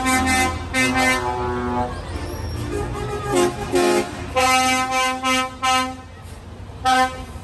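Lorry air horns blown in a run of short toots, a quick string of them at first, then more after a brief pause and a single blast near the end, over the low rumble of the passing trucks' engines.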